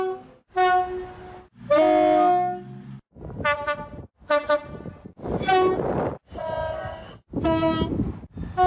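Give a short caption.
A rapid string of British train horn blasts cut together from many clips.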